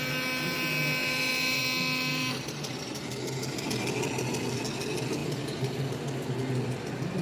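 A steady horn-like tone held for about two and a half seconds, then cutting off, over a low engine-like drone and the general noise of a busy hall.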